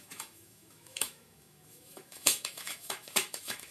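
A tarot deck is handled and shuffled by hand. There are two sharp card clicks in the first half, then a quicker run of card snaps and taps in the second half.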